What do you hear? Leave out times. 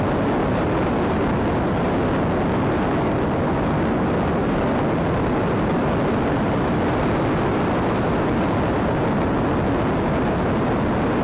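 Loud, steady rushing of the airstream past an onboard action camera on a Multiplex EasyStar RC model plane in flight, with no clear motor tone.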